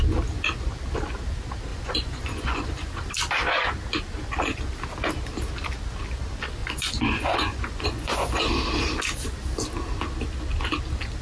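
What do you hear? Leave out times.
Soft chewing of a mouthful of curry and rice, with scattered small clicks and scrapes of a plastic spoon in a plastic takeout container.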